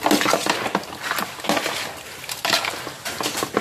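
A hand mixing raw chicken pieces in a yogurt marinade in a plastic tray: irregular wet squelches and slaps.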